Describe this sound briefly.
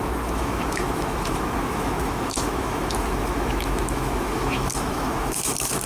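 Bite into a fried banana spring roll with a chocolate drizzle.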